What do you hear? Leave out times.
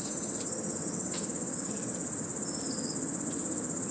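An intense chorus of singing insects.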